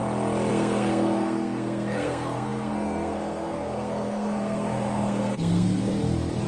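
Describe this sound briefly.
Pickup truck engine revving hard and held near full throttle during a burnout, the revs dropping sharply and climbing back several times.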